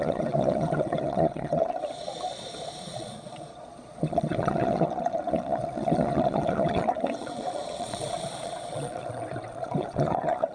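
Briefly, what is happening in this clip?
Scuba diver breathing through a regulator underwater, about five breaths. Each inhale is a short hiss, and each longer exhale is a loud burst of bubbling.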